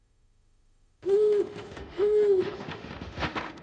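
An owl hooting twice, two short even hoots about a second apart, followed by a few faint knocks.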